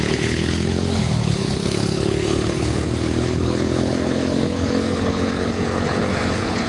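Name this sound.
motorcycle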